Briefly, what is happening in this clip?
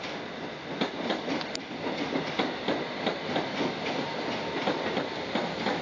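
Royal Mail Class 325 electric multiple unit running past on the platform line, its wheels clicking over rail joints and points in a steady clatter.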